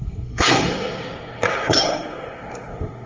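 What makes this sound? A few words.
rifle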